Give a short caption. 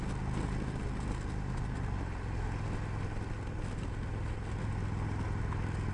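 Indian Chieftain's V-twin engine running under way at highway speed, with steady wind rush.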